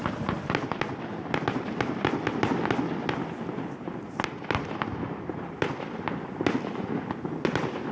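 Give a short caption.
Fireworks display: shells bursting in an irregular string of sharp bangs over a continuous rumble.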